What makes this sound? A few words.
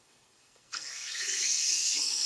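water tap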